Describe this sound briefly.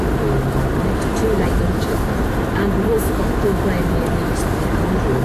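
Steady low rumble of engine and tyres heard inside a moving car's cabin, with a radio talk programme playing faintly underneath.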